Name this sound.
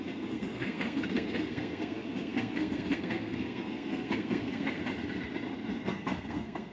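electric train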